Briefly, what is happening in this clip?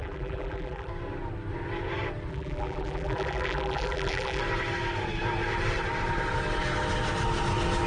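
Steam locomotive chime whistles blowing the grade-crossing signal, long, long, short, long.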